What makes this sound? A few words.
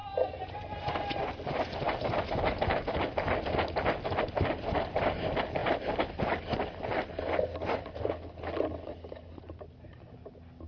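footsteps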